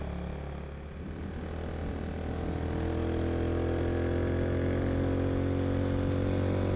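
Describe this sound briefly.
Honda C90 step-through motorcycle, fitted with a Chinese-made replacement engine, running under way.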